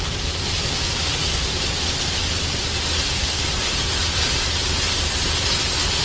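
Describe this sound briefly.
Cabin noise of a 2003 Honda Element driving at highway speed in heavy rain: a steady low rumble of road and engine with a hiss of tyres on the wet road and rain on the car.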